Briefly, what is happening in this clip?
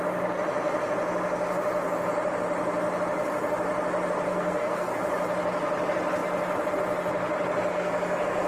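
Metal lathe running steadily at 875 rpm, a constant hum with a whine from the drive, while the tool takes an eighth-inch cut off a spinning rubber roller.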